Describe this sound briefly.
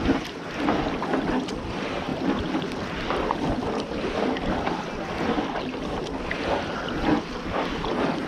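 Kayak paddle dipping and pulling through calm sea water, with splashes and drips off the blades and wind buffeting the microphone.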